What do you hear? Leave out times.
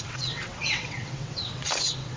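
Live crabs clattering and clicking as they are handled with tongs in a woven bamboo basket and a plastic tub.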